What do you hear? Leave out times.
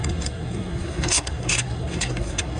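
Light metallic clicks and clinks of pliers working on the engine's timing cover.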